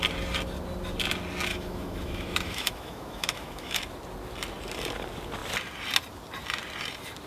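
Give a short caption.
Scotch-eyed barrel hand auger being turned through a wooden rail, its blade and flukes cutting and lifting the wood with a run of quiet, irregular crackles and creaks.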